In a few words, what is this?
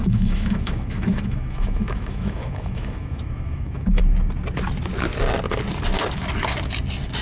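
paper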